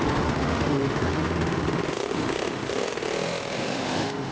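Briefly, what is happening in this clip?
125cc single-cylinder pit bike engine with a makeshift exhaust running and revving as the bike is ridden, its pitch rising and falling with the throttle.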